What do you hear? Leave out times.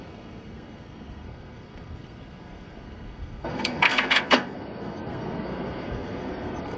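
Steady wind rushing on the microphone.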